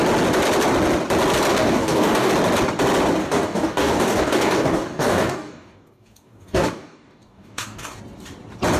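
Several M4 carbines firing on a range, the shots overlapping into a dense, continuous volley for about six seconds, then three single shots about a second apart.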